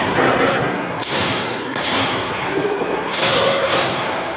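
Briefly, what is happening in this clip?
Royal typewriter being typed on rapidly: a dense run of clacking key strikes.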